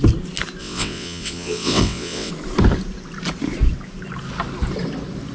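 Sounds aboard a fishing boat on the water: a faint steady hum, with scattered low knocks and thumps against the hull and one sharp click about two-thirds of half a second in.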